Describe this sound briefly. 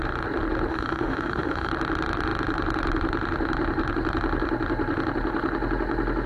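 Motorcycle engine running on the move, mixed with wind and road noise, with two brief knocks along the way.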